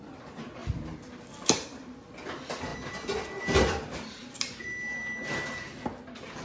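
Kitchen scissors snipping pandan leaves: a few separate sharp snips spread out, the loudest about three and a half seconds in.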